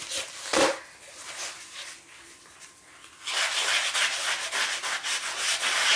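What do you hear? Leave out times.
A blue shop paper towel rubbing over a stretched painting canvas in quick scratchy strokes, blending in freshly applied paint.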